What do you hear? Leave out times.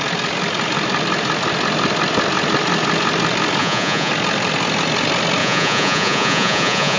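Ford 7.3-litre Power Stroke V8 turbo diesel idling close up, with a dense rapid clatter.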